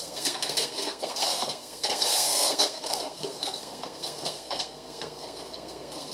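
The paper wrapper of a ream of copy paper being torn open and pulled off the stack, with irregular crackling and rustling that is loudest about two seconds in.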